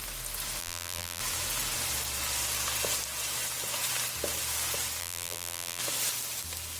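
Diced onion and green onion sizzling in hot oil with small dried shrimp in a nonstick wok, a steady frying hiss. A wooden spatula stirs through it, with a few faint light scrapes and ticks in the middle.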